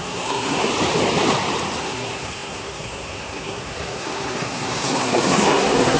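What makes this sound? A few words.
ocean waves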